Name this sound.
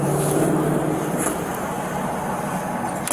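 car engine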